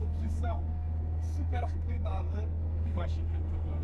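Steady low drone of a 1970 Porsche 911T's air-cooled 2.2-litre flat-six, heard from inside the cabin, running gently while the engine is not yet warmed up. A man's voice talks over it at times.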